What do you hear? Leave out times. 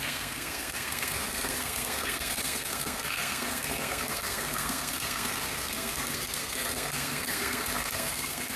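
Hot spring water pouring from a pipe spout into a tiled bath, a steady splashing stream.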